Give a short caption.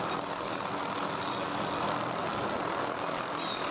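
Helicopter hovering overhead, its engine and rotor giving a steady, loud running noise; it is working a suspended tree-trimming saw on a dead tree.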